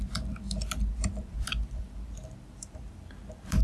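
Typing on a computer keyboard: a quick run of key clicks over the first two seconds, then a few sparse ones and a single louder click near the end.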